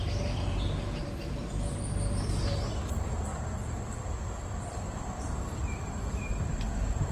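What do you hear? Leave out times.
Insect ambience.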